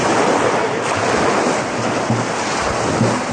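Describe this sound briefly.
Lake water lapping against a wooden pier, with wind blowing over the microphone.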